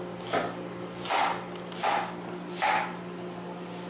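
Kitchen knife cutting an apple on a plastic cutting board: four sharp chops about three-quarters of a second apart, each blade striking the board.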